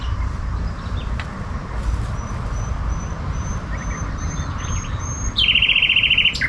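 Songbirds singing: a series of short, thin, high notes that creep up in pitch, then a loud, rapid trill near the end.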